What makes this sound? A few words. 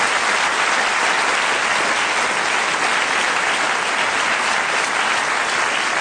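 audience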